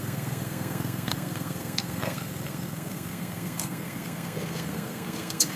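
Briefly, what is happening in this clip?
Steady low hum of a motor running, with a few faint clicks and rustles over it.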